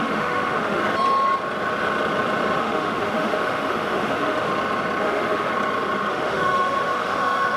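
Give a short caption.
Lodge and Shipley metal lathe running steadily with a constant whine, while a threading tool chamfers the corners of a steel hex-head bolt.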